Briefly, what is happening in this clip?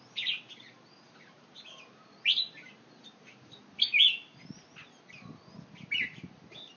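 Caged songbirds chirping: short, sharp calls that drop in pitch, given one or two at a time at irregular intervals, some much louder than others.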